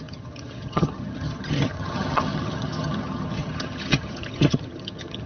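A spoon clicking and scraping against a plate a handful of times, at irregular intervals, as rice is scooped up and eaten.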